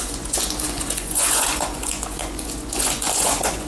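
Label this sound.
card pack wrapper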